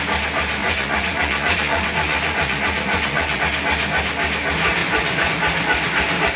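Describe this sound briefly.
Electric fan motor in a metalworking shop running steadily with a low hum and a hiss.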